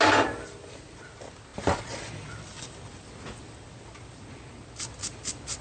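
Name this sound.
wire brush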